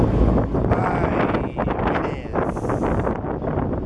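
Wind buffeting the microphone on a moving boat, over a steady low rumble from the boat. A brief high hiss comes a little before three seconds in.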